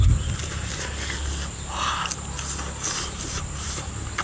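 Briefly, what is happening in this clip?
Close-up sounds of a man eating grilled frog dipped in chili sauce: chewing, lip smacks and scattered clicks.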